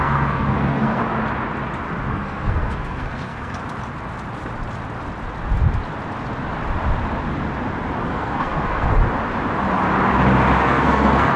Queens University, Belfast, UK - Queens University Belfast
Recording in front of the local university, space is calmer, windy, and less commotion in the area. This is five days after the new Lockdown 2 in Belfast started.
Northern Ireland, United Kingdom, 21 October, 19:02